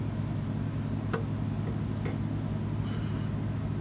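Steady low hum with three light metal clicks, the first at the start, then about a second and a half and two seconds later, as a piston's connecting rod is guided down a cylinder liner of a Cummins ISX diesel onto its crankshaft.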